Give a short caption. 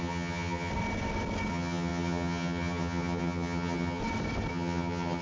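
Norfolk Southern's Conrail-heritage GE ES44AC diesel locomotive 8098 passing at the head of an intermodal freight train: a loud, steady rumble of engine and rolling cars.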